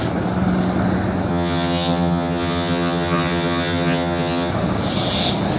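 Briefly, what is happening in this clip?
Evening riverside ambience: a continuous high, finely pulsing trill of insects, with scattered short bird chirps over a steady low rush of background noise.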